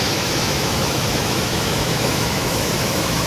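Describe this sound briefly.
Steady rushing of water pouring over a waterfall's rocky cascades.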